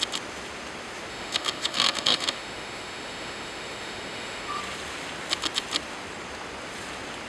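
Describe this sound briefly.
Steady outdoor hiss, broken by three short clusters of quick, crisp rustling clicks.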